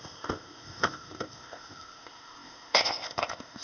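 Trunk of a 2012 Infiniti G37x sedan being opened by hand: a few light clicks, then a loud clunk about three seconds in as the lid releases and comes up.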